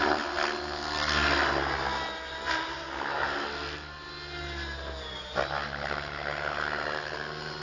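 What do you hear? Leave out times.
Align T-Rex 700 radio-controlled helicopter flying, its rotor and drivetrain whine rising and falling in pitch again and again as it manoeuvres.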